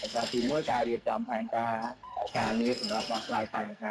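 Speech: a voice narrating a news report in Khmer.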